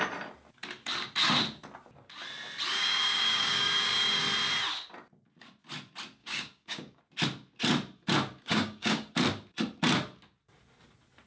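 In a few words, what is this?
drill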